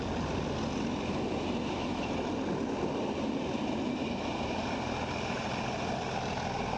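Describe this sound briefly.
Diesel train running with a steady engine note.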